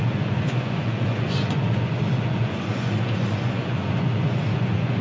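Steady low drone of a John Deere 6R tractor's engine and drivetrain, heard inside its cab while it drives through the field.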